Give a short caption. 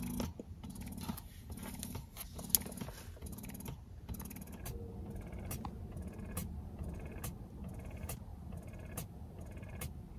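Electric breast pump running.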